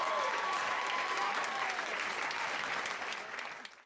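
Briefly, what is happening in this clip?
Concert audience applauding, with a few voices calling out over the clapping.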